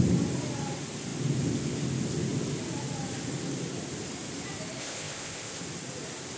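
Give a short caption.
Heavy rain falling steadily with a constant hiss.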